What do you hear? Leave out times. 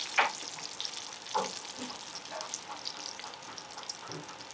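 Kitchen handling sounds: many short, sharp taps, clicks and crackles over a light steady hiss as baked flatbread and a metal pan are set down and handled on a stone counter.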